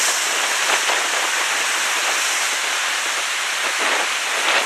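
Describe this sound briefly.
Sea surf surging and breaking against a lava-rock shoreline: a steady rush of churning water with sharper splashes now and then.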